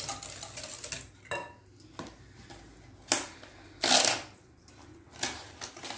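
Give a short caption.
Wire balloon whisk beating egg yolks and milk in a glass bowl.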